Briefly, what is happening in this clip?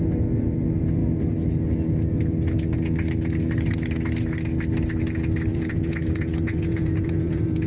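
Boeing 737's CFM56 turbofan engines at takeoff thrust, heard from inside the cabin over the wing: loud and steady, with a low rumble and a steady droning tone, through the takeoff roll and lift-off.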